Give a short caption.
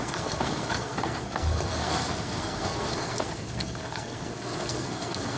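Heavy rain falling onto a wet street.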